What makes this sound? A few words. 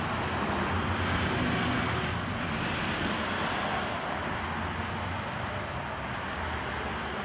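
traffic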